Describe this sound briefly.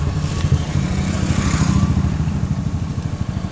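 Road traffic: vehicle engines running, swelling and fading as they pass, with a few small sharp clicks.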